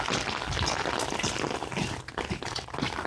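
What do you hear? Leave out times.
Footsteps crunching and splashing on a wet gravel path, irregular taps with clothing rustle.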